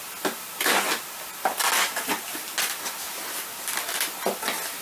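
A cardboard shipping box being cut and pulled open by hand: irregular scrapes, rustles and short rips of cardboard, the two loudest about one and two seconds in.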